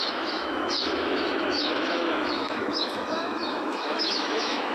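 Small birds chirping over and over, a few short high chirps a second, over a steady background hum.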